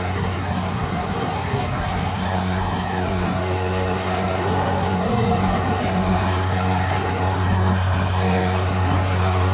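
Diesel engine of a railcar mover running steadily under load as it moves a steam locomotive along the track: a low, even drone that grows a little louder toward the end.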